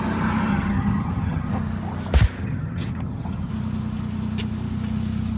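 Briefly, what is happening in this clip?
Car engine idling, a steady low hum heard from the car.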